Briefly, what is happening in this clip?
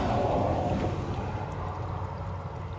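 A vehicle passing on the road.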